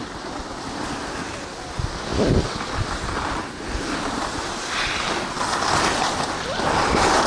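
Skis sliding and scraping over packed snow while wind rushes over the microphone, growing louder from about halfway as the skier picks up speed downhill. A brief low thump about two and a half seconds in.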